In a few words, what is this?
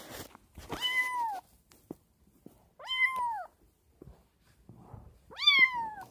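kitten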